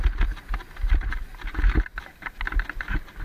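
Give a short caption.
Mountain bike riding fast down a dirt forest trail, heard from a camera mounted on the rider or bike: steady tyre and trail noise with rumble and frequent jolting thumps and rattles over bumps.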